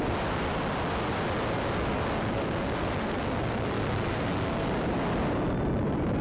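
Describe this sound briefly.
Loud rushing wind noise on the on-board microphone of an RC Wot 4 model aeroplane in flight. The hiss swells and eases in stretches as it flies.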